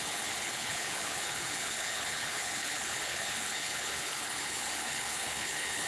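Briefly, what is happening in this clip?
Roomba robotic vacuum running steadily, a whirring motor and fan noise with a faint whine, as it drives itself into its docking station.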